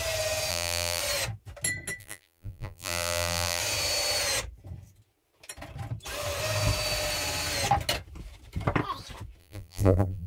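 Cordless drill driving screws into wooden wall boards: three runs of the motor of about two seconds each, with short pauses between, then a few knocks.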